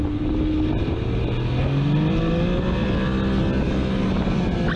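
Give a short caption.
70 hp outboard motor on an inflatable race catamaran running at speed.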